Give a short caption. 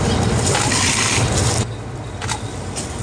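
A porcupine's raised quills rattle and rustle in short bursts.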